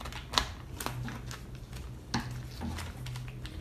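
Scissors snipping through plastic shrink wrap around a workbook: a series of short, sharp snips, the loudest about half a second in and another a little past the middle.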